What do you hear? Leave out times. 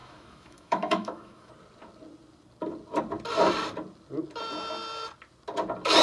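Makita 18V cordless drill-driver running screws in to refit the pressure switch.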